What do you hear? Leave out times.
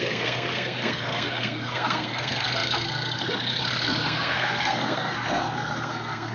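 Diesel engines of a JCB 3DX backhoe loader and a John Deere tractor running steadily at work.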